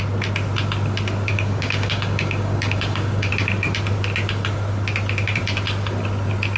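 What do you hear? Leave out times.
Typing on a Voice65 mechanical keyboard with lubed Glorious Panda tactile switches, a polycarbonate plate and 1.4 mm dye-sub PBT Cherry-profile keycaps: a fast, continuous patter of keystrokes with occasional louder strokes.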